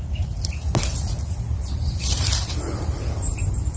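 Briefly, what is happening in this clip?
A small hand hoe scraping into dry soil.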